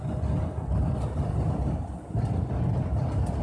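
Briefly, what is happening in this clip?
Vehicle travelling along a road: a steady low rumble of engine and road noise, with a faint whine that sinks slowly in pitch.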